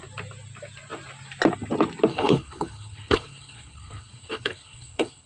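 Irregular clicks and light knocks from handling multimeter test probes and wires, most of them bunched between about one and a half and three seconds in, with a few more near the end.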